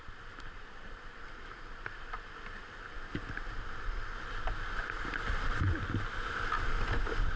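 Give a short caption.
Rushing whitewater around a kayak, heard from a GoPro mounted on the boat, with irregular low thumps and splashes as the hull drops through the rapids.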